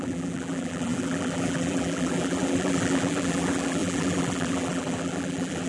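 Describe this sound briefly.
A 4x4 vehicle's engine working under load on a heavy-sand track.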